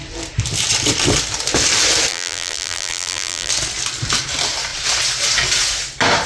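Crinkling and rustling of foil-wrapped trading card packs being handled, with scattered small clicks, then two loud sharp knocks near the end.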